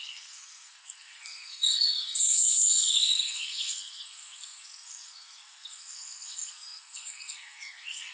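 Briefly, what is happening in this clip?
Several songbirds singing.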